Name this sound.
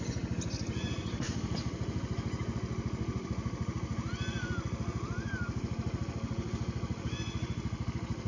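vehicle engine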